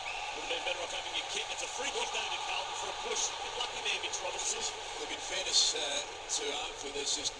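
Football broadcast audio: a commentator talking over steady stadium crowd noise, with a constant low hum underneath.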